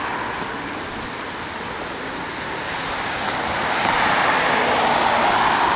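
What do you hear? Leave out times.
Passing car on the street.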